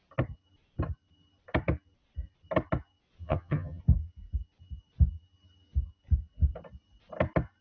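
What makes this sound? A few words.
computer clicks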